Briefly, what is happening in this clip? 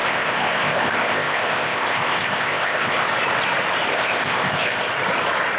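Shallow stream running over rocks, a steady rush of water.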